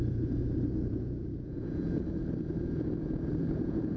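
Side-by-side UTV, likely a Can-Am Commander, driving at trail speed with a steady engine hum and tyre and road rumble. About one and a half seconds in, the engine note moves higher.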